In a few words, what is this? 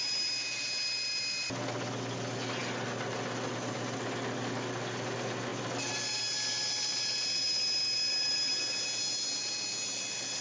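bandsaw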